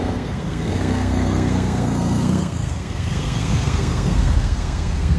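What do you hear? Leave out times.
Street traffic.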